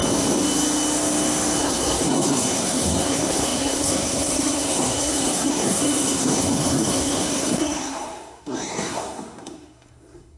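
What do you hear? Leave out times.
Pressure washer running and spraying water onto a car's side panels, a steady motor hum under the hiss of the jet.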